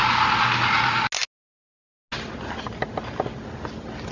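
Battery-powered toy train's small electric motor and gears whirring steadily, cut off suddenly about a second in. After a short silence come quieter handling rustle and scattered light clicks and knocks as the camera is moved.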